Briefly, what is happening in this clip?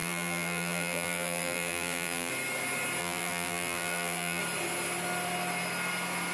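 Fakir Darky upright stick vacuum cleaner running steadily at full suction, a constant motor whine, as its floor nozzle is pushed back and forth over laminate flooring.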